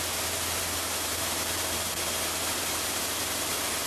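Steady cabin noise of a single-engine light aircraft in flight: a low engine and propeller drone under airflow hiss, fading in over the first half second and then holding even.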